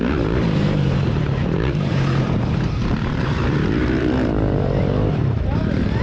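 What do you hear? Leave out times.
Motocross ride on a Stark Varg electric dirt bike, heard from the rider's camera: steady wind and track rush. Over it, motorcycle engine pitch keeps rising and falling as the throttle opens and closes.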